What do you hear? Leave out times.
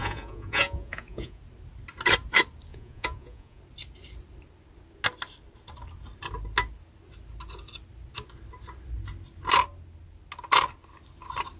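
Scattered small clicks and taps of a diecast metal toy body and its plastic parts being handled and pushed together, as a part that will not seat properly is worked back into place.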